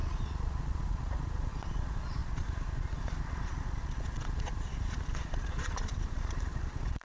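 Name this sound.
microphone noise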